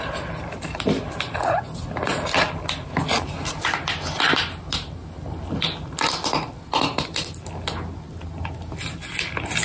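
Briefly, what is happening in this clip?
A utensil scraping and tapping inside a nearly empty sour cream container to get out the last of the sour cream: a string of irregular short scrapes and knocks.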